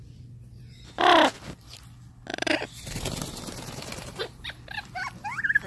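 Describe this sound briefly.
Amazon parrot squawking.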